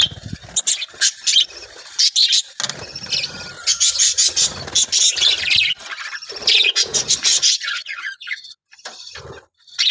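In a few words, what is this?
budgerigar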